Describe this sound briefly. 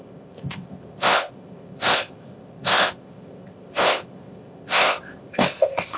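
Bristle paintbrush scrubbing dust off the opened projector's internal parts in quick scratchy strokes, with loud puffs of air blown over the parts.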